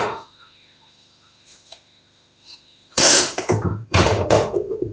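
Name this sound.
water tap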